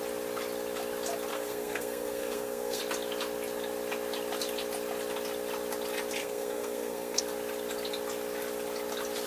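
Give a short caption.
Aquarium air pump humming steadily, with irregular small clicks and pops of air bubbles from a sponge filter.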